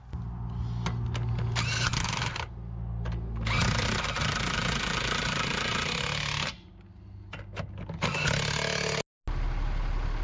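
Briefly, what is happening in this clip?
International 4900 truck engine running.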